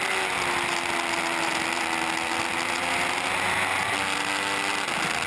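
2015 Yamaha R3's 321 cc parallel-twin engine with an aftermarket muffler, running hard at high revs on track. Heavy wind rushes over the camera microphone. The engine pitch dips about three and a half seconds in and then climbs again.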